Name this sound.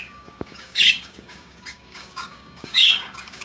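budgie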